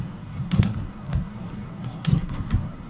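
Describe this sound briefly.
Computer keyboard and mouse clicks: a dozen or so scattered taps, some in quick pairs, over a faint steady hum.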